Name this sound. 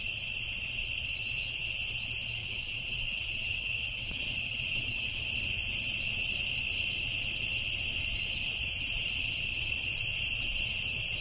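insects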